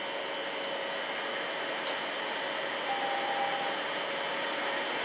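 Container freight train's wagons rolling past: a steady rush of wheels on rail, with faint steady whining tones over it and a brief higher tone about midway.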